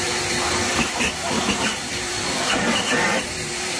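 Leaf blower running steadily, its air stream making a loud even hiss over a faint steady hum.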